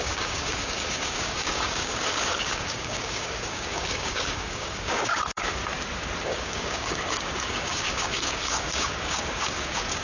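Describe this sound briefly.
Leaves and dry leaf litter rustling and crackling as a dead snake is handled on them.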